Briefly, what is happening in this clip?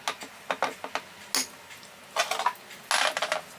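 Glass jars clinking and knocking as they are handled and set down on a glass-ceramic cooktop.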